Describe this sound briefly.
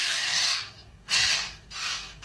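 Small electric gear motors of a homemade Bluetooth-controlled toy car whirring in stop-start bursts as it is driven about.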